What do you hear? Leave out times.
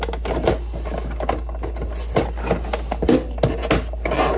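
Hard plastic housing of a Keurig K-Supreme coffee maker being worked by hand back over its brewer head: irregular plastic clicks, taps and rubbing.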